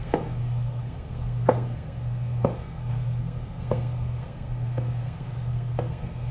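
A pen tapping and clicking on a writing surface about once a second as handwritten digits are put down, over a steady low hum.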